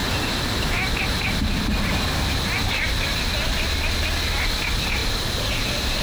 桃米溪, Puli Township - Frog sounds
Frog sounds, Next to the stream